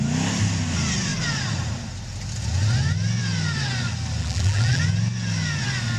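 Jeep Wagoneer engine revving up and down repeatedly, rising and falling about four times, as the truck pushes through deep snow.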